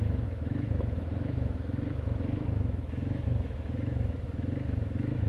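Small motorcycle engine running at low, fairly even revs while riding slowly in traffic, with a light hiss of rain and wind over it.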